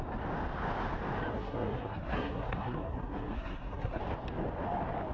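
Wind from flight rushing over an action camera's microphone: a loud, steady buffeting rumble.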